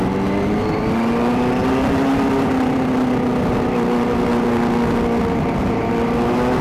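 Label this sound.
motorcycle engine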